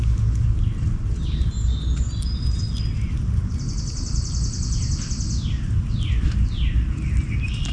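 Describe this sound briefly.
Backyard ambience.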